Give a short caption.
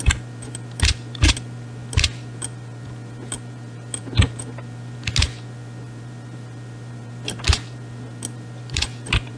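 Computer keyboard keystrokes and mouse clicks, scattered singly and in short runs, over a faint steady low hum.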